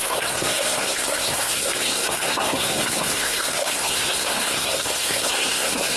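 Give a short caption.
Steady trickle of running water, with a few faint short sounds over it.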